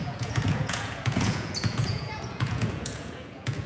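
Several basketballs bouncing on a hardwood gym floor in quick irregular knocks as players dribble and shoot, with a brief high sneaker squeak about two seconds in, all echoing in a large gym.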